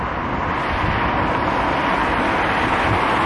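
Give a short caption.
Outdoor traffic noise with wind buffeting the microphone.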